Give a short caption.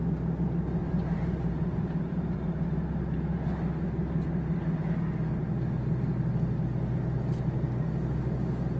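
Car engine and road noise heard from inside the moving car's cabin, a steady low drone.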